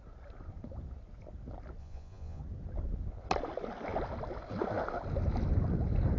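Water sloshing and splashing against an inflatable boat as a big catfish thrashes at the surface. About three seconds in there is a single sharp knock, a wooden club striking the fish to stun it. After it the splashing grows louder.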